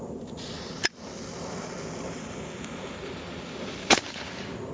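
A sharp click about half a second in, then a lit fuse hissing and fizzing for about three seconds, then a 4.5 mm black-powder micro-howitzer going off with one loud, sharp bang. The charge is thought to be overpacked: the blast knocks the barrel off its base.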